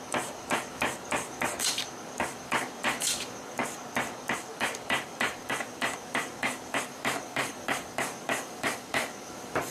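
A rapid, fairly regular series of sharp taps or clicks, about four a second, with a few brief gaps.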